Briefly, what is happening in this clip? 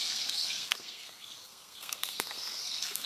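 Many small birds chirping and twittering at once in the trees.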